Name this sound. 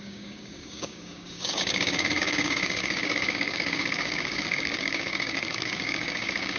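model steam engine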